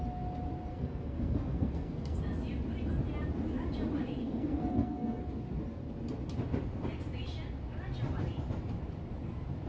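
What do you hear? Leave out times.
Cabin noise of a moving KRL Commuterline electric commuter train: a steady rumble of wheels on rail.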